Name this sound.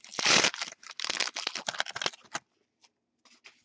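card pack wrapper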